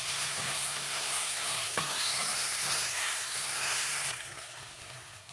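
Chopped onion, coriander and dry red chillies sizzling in hot oil in a nonstick kadai while being stirred, with a few light knocks of the spatula against the pan. The sizzle drops away sharply about four seconds in.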